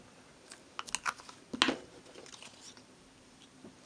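Light clicks and taps from paper crafting by hand: a liquid glue bottle and cardstock strips handled, set down and pressed onto a work mat. There is a quick cluster of clicks just after a second in and the loudest tap comes about two seconds in.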